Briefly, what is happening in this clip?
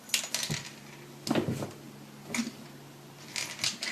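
A kitten pouncing on and batting a small hard toy, a little red ball or bead, on a blanket over a hardwood floor: quiet, irregular clicks and taps with short rustles of the fabric, in several bursts.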